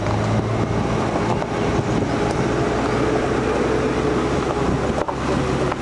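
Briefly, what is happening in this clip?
A safari vehicle's engine running steadily, its pitch rising and falling gently as it drives.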